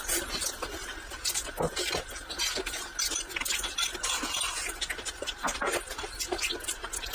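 Close-up eating sounds: wooden chopsticks clicking and scraping against a plate and a serving dish, with chewing and mouth smacks in between. A few sharper clicks come about one and a half and five and a half seconds in.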